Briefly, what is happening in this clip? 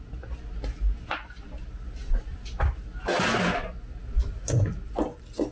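Irregular clinks, scrapes and knocks of kitchenware. A silicone spatula scrapes melted butter from a nonstick pan into a stainless steel mixing bowl, the pan is set down, and a wooden spoon knocks against the bowl.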